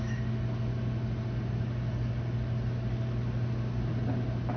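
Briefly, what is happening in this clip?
Steady low electrical hum of kitchen appliances, with a few faint clinks and knocks of things being handled.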